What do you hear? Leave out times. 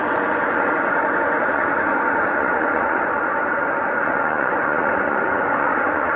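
Sanken single-tub automatic washing machine in its spin-dry cycle, the drum spinning with a loud, steady motor and drum sound. The spin is now working after the spring was replaced.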